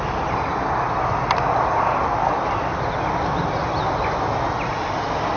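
E-flite Turbo Timber Evolution electric RC plane's motor and propeller heard at a distance, a steady whir, with a single sharp click about one and a half seconds in.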